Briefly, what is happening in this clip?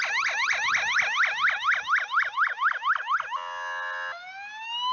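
Several fire engines' sirens sounding together.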